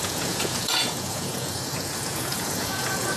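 Small onions, garlic and curry leaves frying in oil in a clay pot, with a steady sizzle. One sharp knock about half a second in.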